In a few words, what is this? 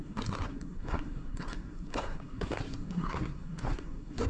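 footsteps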